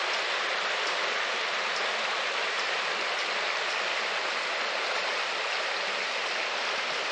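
Steady rushing water of a stream. It starts abruptly just after the opening and cuts off suddenly near the end.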